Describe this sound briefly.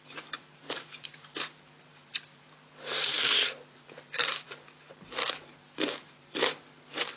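Close-miked eating of crisp, sour green mamuang bao mango.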